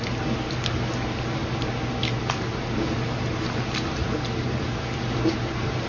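Red silicone slotted spoon stirring thick, creamy chicken noodle soup in an enamelled pot: soft squishing and sloshing with a few light clicks of the spoon, over a steady low hum.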